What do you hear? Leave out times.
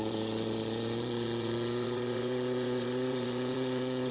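Portable fire-pump engine running hard while it pumps water out to the hose jets.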